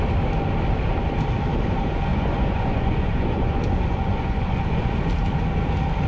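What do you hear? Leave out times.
Wind rushing over a helmet or handlebar camera microphone and the rolling noise of a road bicycle ridden at speed, steady throughout, with a faint constant whine and occasional light clicks.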